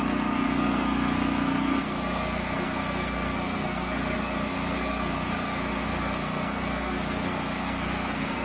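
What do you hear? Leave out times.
An engine idling steadily with an even hum.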